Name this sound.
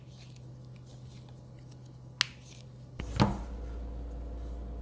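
water tap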